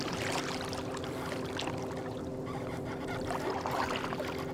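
Minn Kota i-Pilot electric trolling motor running with a steady hum as it pulls the boat, with water trickling alongside.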